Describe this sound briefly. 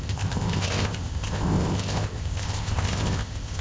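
Several rat-rod V8 engines with open exhaust headers running at low speed as the cars roll by, a deep, uneven rumble with occasional throttle blips.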